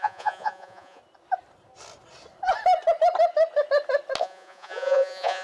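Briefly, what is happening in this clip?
Women breaking into laughter after trying to hold in mouthfuls of water, in several bursts of rapid ha-ha pulses.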